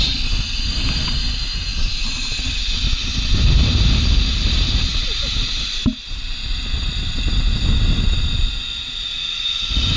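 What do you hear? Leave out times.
Zipline trolley pulleys running along the steel cable with a steady high whine, over gusty wind buffeting the camera's microphone.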